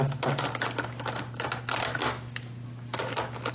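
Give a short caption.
Plastic Crayola Scentsations marker barrels clicking and rattling against one another as a hand rummages through a cup of them and pulls markers out. It is an irregular run of small, sharp clicks.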